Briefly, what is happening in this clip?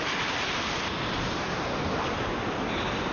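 Ocean surf washing on the beach, with wind on the microphone.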